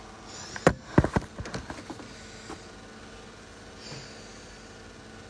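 A quick flurry of sharp clicks and knocks starting about half a second in, over a steady faint hum, then a soft brushing noise a little past the middle.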